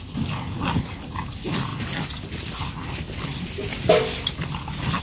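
Several puppies growling and scuffling as they play tug-of-war over a rag, with one short yelp about three and a half seconds in.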